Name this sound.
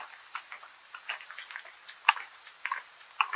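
clicking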